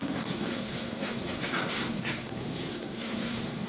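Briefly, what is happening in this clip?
Pen scratching on lined notebook paper in short, irregular drawing strokes, faint.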